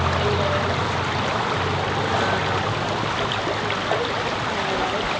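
Steady rushing of a small trout stream flowing over rocks.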